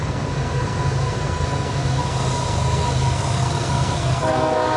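Diesel freight locomotive running loud and steady as it crosses a steel girder bridge, with a deep engine drone under the rail noise. Its multi-tone air horn starts blowing about four seconds in.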